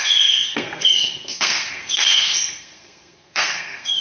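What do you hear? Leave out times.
Fireworks going off.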